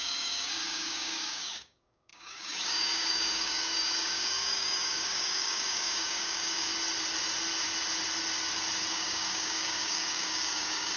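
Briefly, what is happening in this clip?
Cordless drill running in reverse, its left-handed center drill cutting into a broken screw that thread locker holds fast.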